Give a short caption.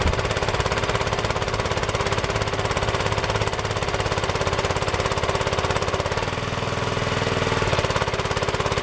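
Homemade minitractor's small engine running steadily under load, together with an electric motor turning an earth auger into the soil.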